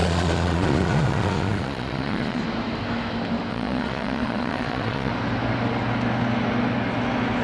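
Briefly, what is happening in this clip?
Diesel city buses running and pulling away.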